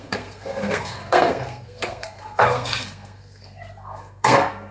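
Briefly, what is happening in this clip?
Stainless-steel plates and pots clanking against each other in a sink as dishes are washed by hand.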